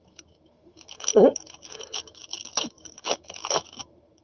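A foil trading-card pack being torn open and crinkled by hand. One louder, lower rasp comes about one and a half seconds in, then a few short sharp crackles of the wrapper.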